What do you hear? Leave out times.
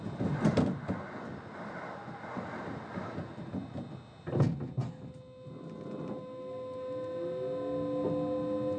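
Kintetsu 5200 series train pulling out of a station. First come several heavy clunks and hissing bursts as the doors shut.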